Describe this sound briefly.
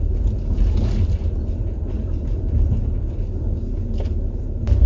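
Car driving on a highway, heard from inside the cabin: a steady low rumble of road and engine noise.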